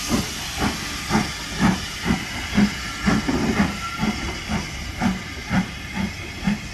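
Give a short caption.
LMS Fairburn 2-6-4T tank locomotive 42073, a two-cylinder steam engine, working slowly.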